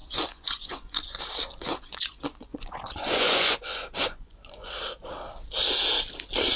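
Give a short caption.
Close-miked eating sounds: many quick crisp crunches of biting and chewing a pan-fried vegetable pancake.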